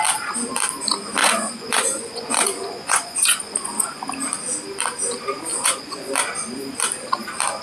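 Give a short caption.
Raw basmati rice grains being chewed close to the microphone.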